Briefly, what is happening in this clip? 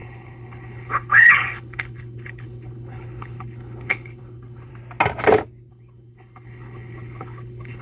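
Spring-loaded fishing scissors snipping through a dead coturnix quail.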